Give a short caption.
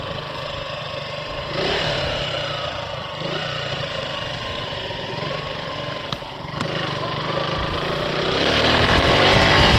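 Motorcycle engine running steadily while riding, with road and wind noise on an action camera's microphone.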